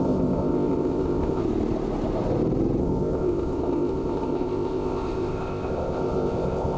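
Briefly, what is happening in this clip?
Go-kart engine running hard, its pitch rising and falling again and again as the kart accelerates and slows.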